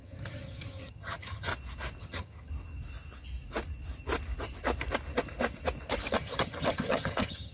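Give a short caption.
A cleaver cutting a whole jackfruit on a wooden stump chopping block.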